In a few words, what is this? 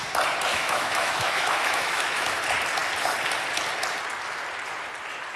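applause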